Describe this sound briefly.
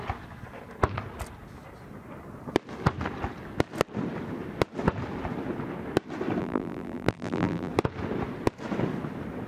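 Aerial firework shells launching and bursting in quick succession.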